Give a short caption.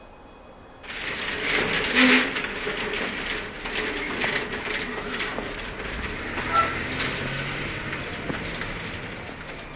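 Metal roller shutter rolling up.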